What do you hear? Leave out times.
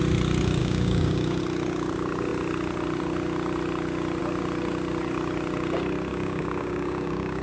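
Engine of a portable foam firefighting pump running steadily.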